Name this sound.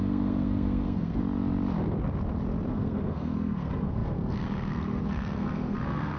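dirt bike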